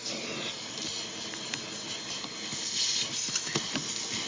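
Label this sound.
vacuum cleaner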